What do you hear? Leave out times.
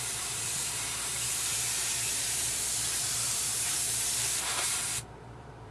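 Compressed air from an air-hose blow nozzle blasting through a window air conditioner's wet front coil, driving the soaked-in dirt and water out of the fins.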